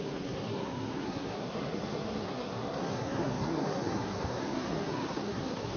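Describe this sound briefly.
Sea surf on a rough day.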